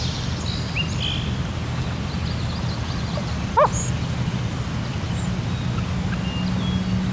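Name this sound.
loon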